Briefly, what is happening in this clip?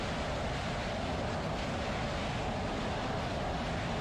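Dassault Rafale's twin Snecma M88 jet engines running at high power on the carrier catapult, waiting to launch: a steady, loud rushing noise that does not change.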